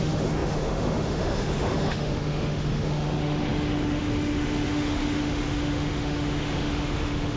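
Motorboat engine running steadily under way, a constant hum that picks up a higher note about three seconds in, with wind buffeting the microphone and water rushing past the hull.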